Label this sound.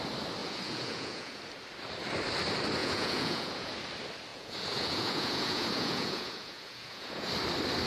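sea waves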